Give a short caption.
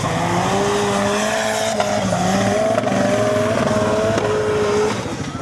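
Formula Offroad buggy engine at high revs as the car claws up a steep sand hill, its pitch rising and wavering as the wheels spin and grip.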